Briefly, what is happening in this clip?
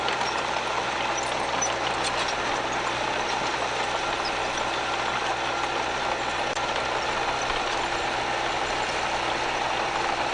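Diesel engines of earthmoving machinery, a bulldozer and a small dump truck, running steadily under work.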